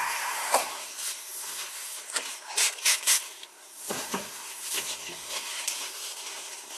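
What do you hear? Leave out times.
Soft rubbing and scraping of gloved fingers pressing putty around a toilet's closet bolt and base, with a few sharper knocks.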